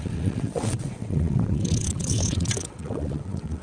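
Wind buffeting the microphone out on open, choppy lake water: an uneven low rumble, with a short crackling hiss about two seconds in.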